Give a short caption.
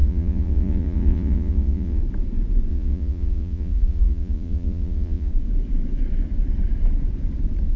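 Muffled low rumble of shallow surf water heard through an underwater camera housing on the sandy bottom, swelling now and then as the water surges.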